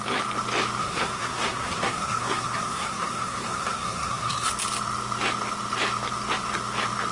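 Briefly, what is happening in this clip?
Ritz crackers being bitten and chewed.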